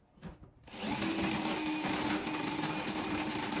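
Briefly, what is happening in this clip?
Milwaukee M18 FUEL cordless drain snake running, spinning its cable down a bathtub drain. It starts and stops in short bursts several times.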